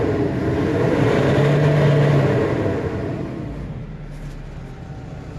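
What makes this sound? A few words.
truck engine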